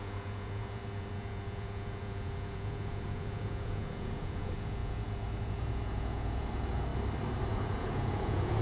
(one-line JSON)
{"title": "Marysienki housing estate, Piatkowo district, Poznan - converter box", "date": "2018-09-15 22:54:00", "description": "small converter box buzzing fiercely. quite interesting that the buzz isn't stable as if it was modulated by some source. (roland r-07 internal mics)", "latitude": "52.46", "longitude": "16.90", "altitude": "102", "timezone": "Europe/Warsaw"}